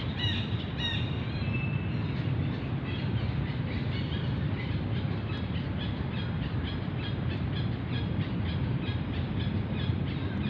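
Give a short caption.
Outdoor forest ambience.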